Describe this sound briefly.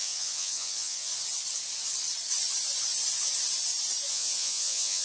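A large colony of bats, its massed high squeaks blending into a steady high-pitched hiss that swells slightly now and then.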